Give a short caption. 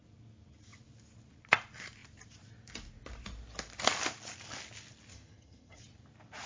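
Foil pack of trading cards being torn open and crinkled by hand, with scattered rustles and clicks of cards and plastic sleeves being handled.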